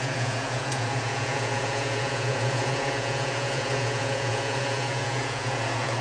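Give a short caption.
Steady hum of a fan motor with an even hiss above it.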